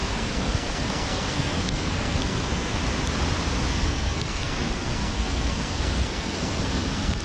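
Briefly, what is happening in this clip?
Steady hiss of rain and tyres on a wet road.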